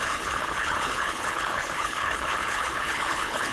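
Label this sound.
train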